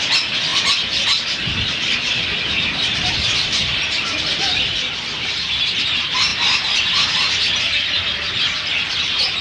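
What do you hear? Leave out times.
Dense, steady chorus of many birds calling at once in an aviary, a high chattering din.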